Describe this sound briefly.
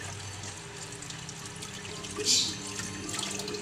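Water running from a kitchen tap into a sink.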